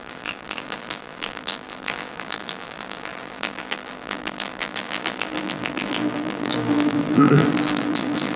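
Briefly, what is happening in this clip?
Close-up eating sounds: many rapid small wet clicks and smacks of chewing dumplings.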